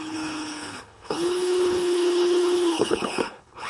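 Cordless drill-driver driving screws into wood, in three runs of its motor whine. The longest run is steady and then breaks into quick stutters, followed by a brief final burst.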